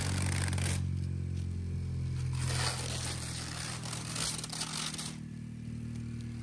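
Civic Si's turbocharged four-cylinder idling steadily while plastic protective wrap is crinkled and pulled off the car in three noisy bursts.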